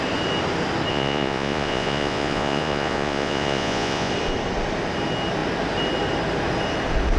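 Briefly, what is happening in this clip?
Boeing 737-800's CFM56-7B jet engines running at a steady level.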